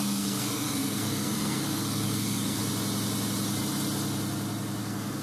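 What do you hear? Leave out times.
Freshly rebuilt Ford 4.6-litre V8 (Cobra crank, SVT rods, new 10:1 pistons) on its first startup.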